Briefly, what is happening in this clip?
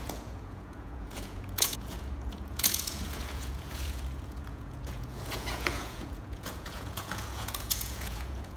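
Packaging being torn open and handled: black plastic wrap crinkling and rustling, and cardboard boxes scraping and knocking. A few sharp knocks stand out.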